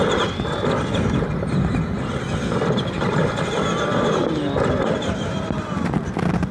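Electric RC monster trucks running on a dirt track: a steady whine of motors and gears, with a few sharp clacks in the second half as the trucks bounce.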